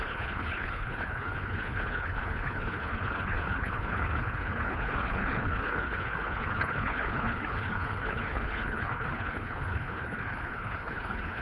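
Car driving slowly, heard from inside the cabin: a steady hum of engine and tyre noise with a low rumble, and one small click about halfway through.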